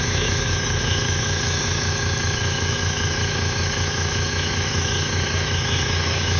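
Paasche airbrush spraying onto leather: a steady hiss of compressed air, with a low hum underneath.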